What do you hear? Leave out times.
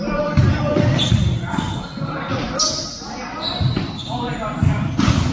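A futsal ball being kicked, passed and bouncing on a sport-court floor during play, heard as irregular thuds in a large echoing hall. Players call out over it, and short high squeaks come through now and then.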